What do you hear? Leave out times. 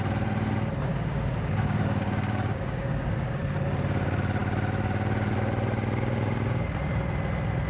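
Triumph Speed Twin 900's parallel-twin engine running while the motorcycle is ridden along the road. The engine note climbs gradually and dips and picks up again several times as the throttle is eased and reopened.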